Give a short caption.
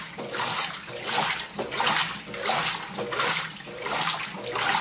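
Consul CWL16AB top-load washing machine in its wash agitation: the agitator drives back and forth through a full tub of soapy water and clothes, making an even, steady rhythm of water swishes, one with each stroke.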